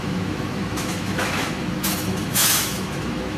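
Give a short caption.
Steady hum of a fiber laser cutting machine's equipment running.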